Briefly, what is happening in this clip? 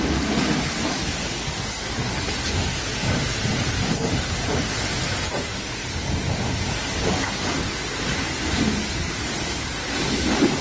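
Water spray hissing steadily onto a car's body, rinsing dirt and road salt off the paint, with the hiss wavering and sputtering as the spray moves across the panels.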